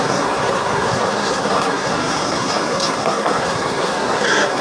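Small electric motors of a robot worm buzzing faintly as it crawls, with a short high whine near the end.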